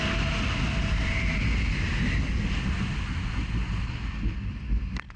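Steel roller coaster train running along its track, a steady low rumble with wind rushing over the camera's microphone. A single sharp clack about five seconds in, after which the noise drops as the train runs more slowly.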